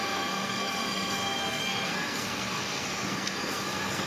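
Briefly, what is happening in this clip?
Automatic three-spindle boring machine running: its drill motors whine steadily while the bits bore into wooden chair parts, with occasional clicks and knocks from the heads and clamps.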